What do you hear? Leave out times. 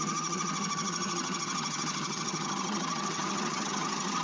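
Metal Master MML 2870 MV benchtop lathe running with a steady whine while turning a stainless steel tube.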